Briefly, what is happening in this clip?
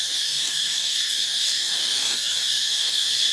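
Steady, unbroken drone of an insect chorus, high-pitched and even throughout.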